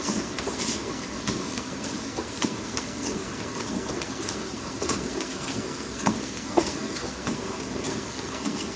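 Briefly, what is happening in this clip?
Treadmill running at a slow walking pace.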